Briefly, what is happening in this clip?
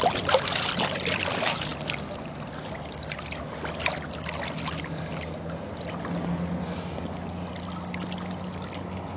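Lake water sloshing and splashing around a wading angler's legs and hands as he holds a large carp in the shallows.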